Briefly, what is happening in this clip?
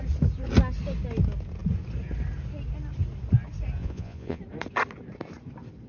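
Passengers' voices in an airliner cabin over a low cabin rumble, with several sharp knocks and clicks.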